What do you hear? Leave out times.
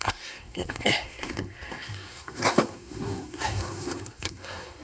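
Rope being untied and pulled free from a wooden dock board.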